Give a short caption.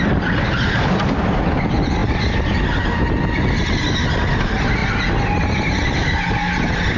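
Electric go-kart running at speed, heard from on board: a steady rumble with the tyres squealing and skidding through the turns.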